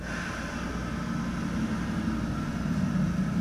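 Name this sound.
saxophone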